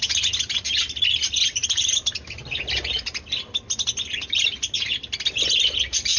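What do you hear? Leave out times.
A large flock of budgerigars chirping and chattering continuously, many birds calling over one another.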